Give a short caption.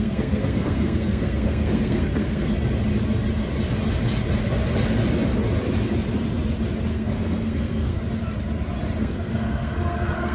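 Freight train of covered hopper cars rolling past close by: a steady rumble and clatter of steel wheels on the rails.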